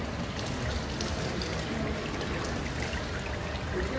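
Water from a marble pedestal fountain trickling and splashing steadily into its basin.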